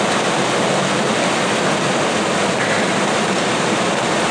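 Floodwater rushing and churning as it surges out of an overflowing storm drain channel into a flooded street: a steady, loud rush. The drain is saturated and can't keep up with the storm runoff.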